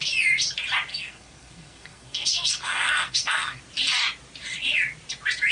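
Budgerigar chattering in quick high-pitched bursts of warbles and whistles mixed with speech-like mimicry: a short burst at the start, then a longer run from about two seconds in.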